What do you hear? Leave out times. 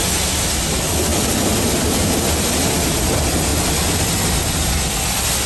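Automatic gantry car wash spraying water over a car.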